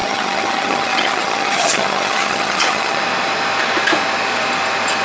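A metal spoon clicking and scraping against a plastic colander and the rice as rice is scooped and pushed into a raw squid tube: a handful of short, sharp ticks at uneven intervals, one a brief scrape, over faint steady hiss.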